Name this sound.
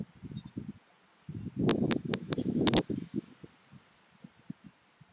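microphone noise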